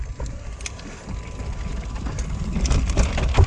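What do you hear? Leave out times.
Mountain bike riding fast down a rocky, rooty trail: tyres rolling over rock and dirt, the bike rattling and knocking with each hit, over a low wind rumble on the camera microphone.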